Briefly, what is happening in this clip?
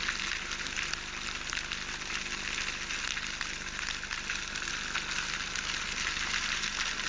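Steady underwater crackling, a dense mass of fine clicks like frying fat, with a low steady hum beneath.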